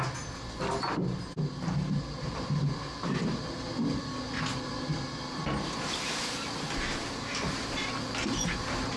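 Scattered metallic clanks and knocks from barn chores, metal stall gates and a steel wheelbarrow being handled, over a steady machinery hum.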